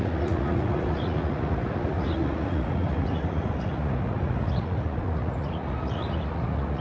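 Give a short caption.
City street ambience: a steady rumble of traffic.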